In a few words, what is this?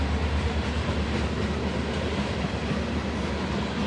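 freight train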